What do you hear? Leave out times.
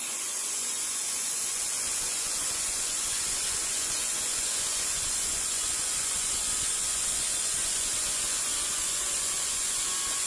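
Electric drill boring into a ceramic-tiled wall.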